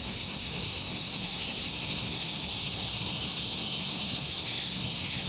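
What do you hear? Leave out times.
Outdoor riverside ambience: an insect chorus makes a high, buzzing hiss that swells and fades in long waves.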